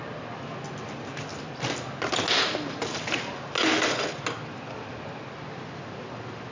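A BMX bike hitting hard ground: a sharp crack about two and a half seconds in, a short rattle, then a second hard hit with a brief ring, typical of a trick's take-off and landing.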